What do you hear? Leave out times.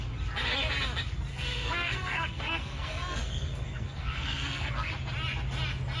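A flock of birds calling.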